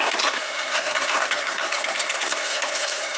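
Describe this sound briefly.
Scissors cutting through brown pattern paper: irregular snips of the blades with the paper rustling and crinkling as it is handled.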